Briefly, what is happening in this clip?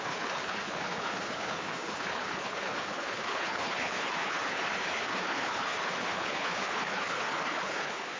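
Creek water rushing steadily.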